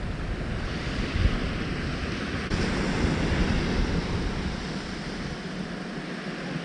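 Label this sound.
ocean waves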